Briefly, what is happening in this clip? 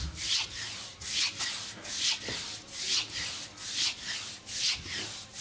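Hands massaging a bare lower leg.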